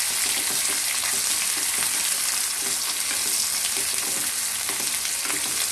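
Sliced onions sizzling steadily in hot oil in a kadai while a spatula stirs them, with scattered light ticks of the spatula against the pan.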